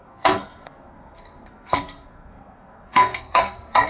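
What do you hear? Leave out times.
A hammer striking steel HAKI scaffold fittings, knocking the parts tight.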